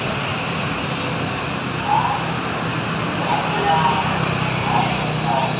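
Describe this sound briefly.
Steady street traffic noise from motorbikes and scooters passing.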